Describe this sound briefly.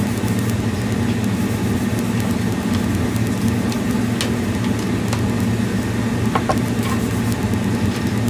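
A steady low machine hum, with scattered light clicks and taps as a wooden walking stick is handled and rubbed with a rag.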